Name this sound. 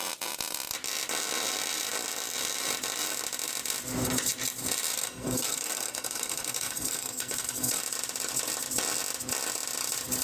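welder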